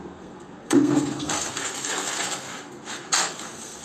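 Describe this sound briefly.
Items dropped from a plastic bag into a plastic bucket.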